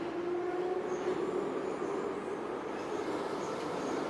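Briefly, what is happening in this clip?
Moscow Metro Ezh/Em-series subway train heard from inside the car, picking up speed.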